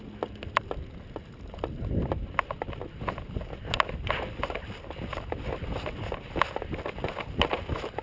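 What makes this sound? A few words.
footsteps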